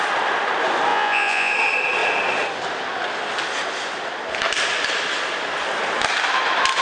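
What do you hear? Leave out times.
Ice hockey arena sound.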